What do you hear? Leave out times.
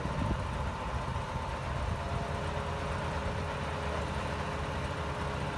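Diesel engine of heavy earthmoving machinery running steadily, with scattered knocks and clatter now and then.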